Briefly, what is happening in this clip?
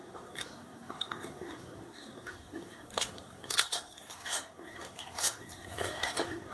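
Someone biting into and chewing dry square crackers: a run of irregular crisp crunches.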